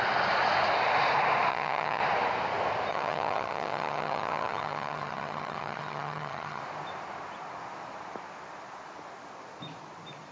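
A steady rushing noise that is loudest about a second in and then fades slowly away, with a few faint high chirps near the end.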